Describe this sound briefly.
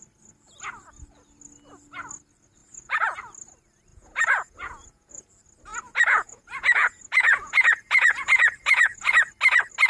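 Grey francolin (teetar) calling: a few single sharp notes.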